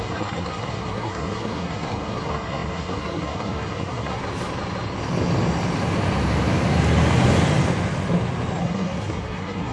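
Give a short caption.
Caterpillar C13 diesel engine of a NABI transit bus heard from inside the cabin, running with a steady drone.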